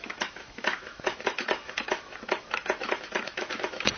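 Plastic buttons of a Guitar Hero guitar controller clicking rapidly and irregularly, several clicks a second.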